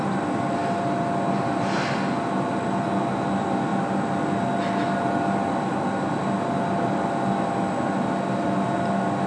Soundscapes > Urban
Splott - Water Tower Electrical Hum 01 - Splott Beach Costal Path
splott, wales